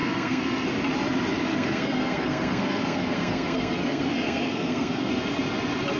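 LPG cooking burner roaring steadily under a large pot. The sound cuts off abruptly near the end.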